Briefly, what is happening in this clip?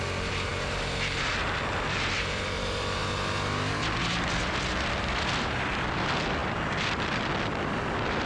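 Heavy wind noise buffeting the microphone over a 2020 Yamaha MT-07's 689 cc parallel-twin engine at riding speed.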